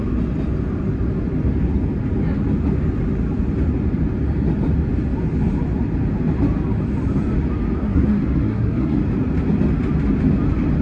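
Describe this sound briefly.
Hanshin 9300 series electric train running at speed, heard from the driver's cab: a steady low rumble of wheels on rail and running gear.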